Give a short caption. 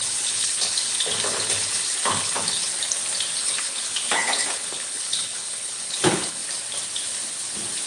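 Cubed carrots and potatoes sizzling and crackling as they fry in hot oil in a pan, a steady hiss dotted with small pops.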